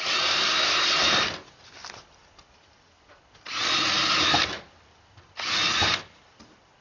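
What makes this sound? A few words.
cordless drill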